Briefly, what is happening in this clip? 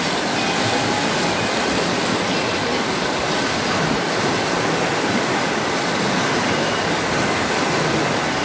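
Fast-flowing mountain river rushing over stones and small rapids: a steady, even rush of water.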